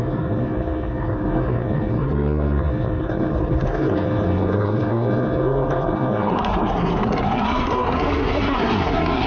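Suzuki GSX-R600 inline-four engine under way, its pitch wavering for a few seconds and then rising steadily through the second half as the bike accelerates. A hiss of wind and wet-road spray grows louder from about six and a half seconds in.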